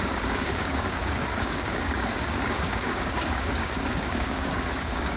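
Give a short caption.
Steady rainfall: an even, unbroken hiss of rain with no thunder.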